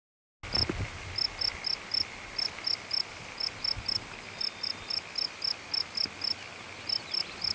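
Insect chirping: short high chirps in quick groups of two to four, over a steady faint high hum.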